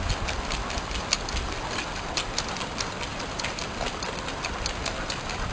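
Dogs trotting on pavement while pulling a sulky, their toenails making an irregular patter of light clicks, a few a second, over a faint low rumble.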